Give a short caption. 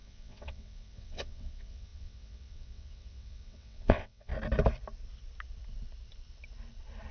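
Handling noise from a GoPro in its waterproof housing moved underwater in an aquarium: a muffled low rumble with a steady hum, broken by sharp knocks and rattles from the housing.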